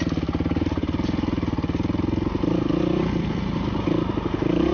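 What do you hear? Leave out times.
Dirt bike engine running under load on a technical single-track trail, its pitch rising and falling as the throttle is opened and closed.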